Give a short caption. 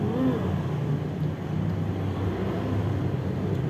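A steady low mechanical rumble runs throughout.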